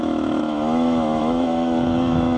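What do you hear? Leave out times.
Yamaha YZ80's two-stroke single-cylinder engine running under way on a dirt bike, its note mostly held steady. It drops off briefly a couple of times, and several times the pitch wavers quickly up and down with the throttle.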